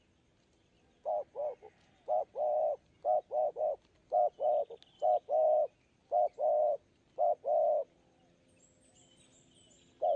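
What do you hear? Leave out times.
Spotted dove cooing in three bouts of quick, repeated coos.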